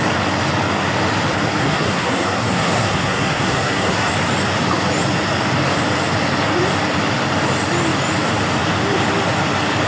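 Steady, even background noise with no single clear source, with faint short high chirps now and then.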